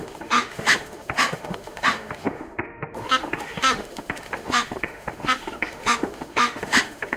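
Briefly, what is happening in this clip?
Ducks quacking rapidly and continuously, many harsh calls overlapping.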